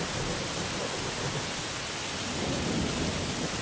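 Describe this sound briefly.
Heavy rain falling steadily, with thunder rumbling in low, rolling swells several times.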